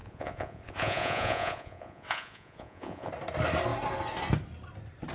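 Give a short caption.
The sheet-metal case of a small inverter welder being taken apart.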